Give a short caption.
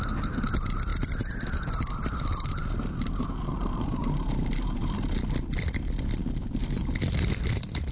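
Riding noise from a mountain bike on a rough trail: wind buffeting the action-camera microphone over the rumble and rattle of tyres on loose ground.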